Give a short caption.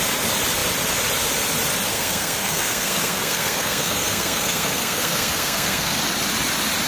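Small waterfall splashing over rocks into a shallow stream.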